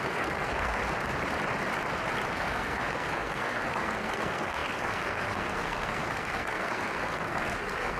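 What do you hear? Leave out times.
Concert audience applauding a live performance.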